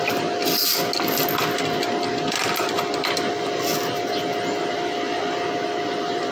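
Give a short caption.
Daisy Red Ryder lever-action BB gun being shot repeatedly.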